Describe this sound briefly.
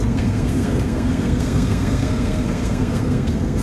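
Steady low rumble of a car's engine and tyres, heard from inside the cabin while driving along the highway at an even speed.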